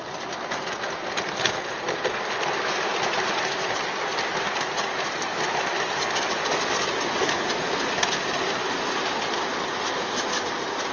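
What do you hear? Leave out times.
ACE Trains O gauge model train running on the layout's track: a steady rumble and rattle of wheels over the rails.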